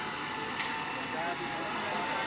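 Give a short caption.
Indistinct voices of people gathered around, over a steady hum.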